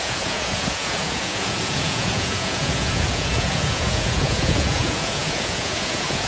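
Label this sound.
wind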